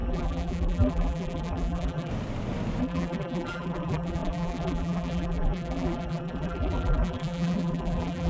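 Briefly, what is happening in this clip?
Electric bumper car driving across the ride's metal floor: a steady low rumble of wheels and motor.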